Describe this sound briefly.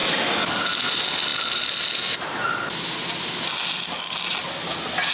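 Arc welding on heavy steel plate.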